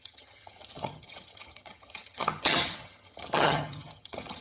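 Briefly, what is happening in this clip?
Packaging being unwrapped and handled: light crinkling and rustling.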